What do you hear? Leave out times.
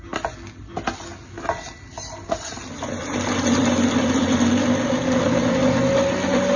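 A steel spoon scrapes and clinks on a steel plate as whole spices and garlic cloves are tipped into a steel mixer-grinder jar.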